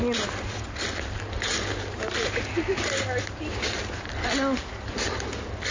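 Footsteps crunching through a thick layer of dry fallen leaves, an uneven step about every half second to second, with a few short vocal sounds in between.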